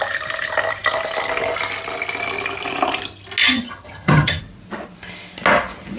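Hot water pouring from a stainless steel kettle into a plastic baby bottle for about three seconds, with a faint tone that rises slightly as the bottle fills. Then come several sharp knocks and clunks of things set down and handled on the counter.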